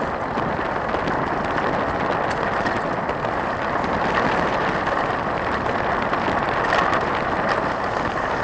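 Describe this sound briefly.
Trek 4900 mountain bike rolling along a gravel forest road, heard from the handlebar: a steady crunch of tyres on gravel with many small rattles and clicks from the bike, mixed with wind on the microphone.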